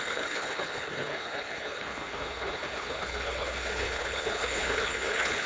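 Hornby Railroad Class 06 model diesel shunter running on the track: a steady whirr of its small electric motor and gearing, with the wheels rolling on the rails, heard as an even hiss. A low hum joins about two seconds in.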